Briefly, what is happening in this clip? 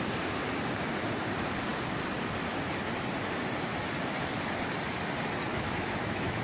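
Water rushing through an open dam sluice gate.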